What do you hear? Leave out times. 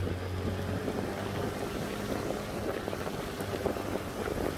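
Vehicle engine running steadily while moving along a wet road, with tyre hiss and wind noise on the microphone.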